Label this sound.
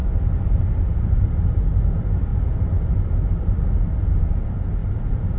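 car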